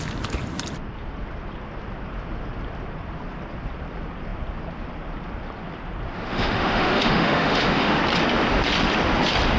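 Boots splashing in a shallow puddle for the first second, then a steady rush of wind for about five seconds. About two-thirds of the way in, hiking boots start crunching on a stony gravel path, just under two steps a second, growing louder.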